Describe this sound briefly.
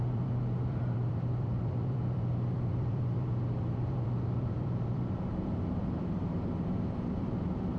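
Light aircraft's propeller engine running, heard inside the cockpit over a steady rushing noise.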